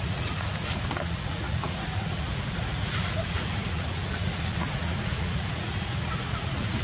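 Steady high drone of insects in the surrounding forest over a low, even rumble, with a few faint clicks and one short sharp sound near the end.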